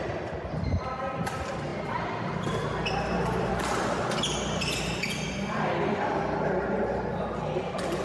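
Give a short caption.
Badminton rally: sharp racket strikes on the shuttlecock and short shoe squeaks on the court mat, echoing in a large hall, with voices in the background.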